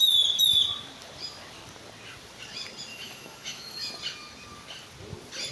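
Birds calling in trees: a loud, high, whistled call in the first second, then faint short chirps scattered through the rest.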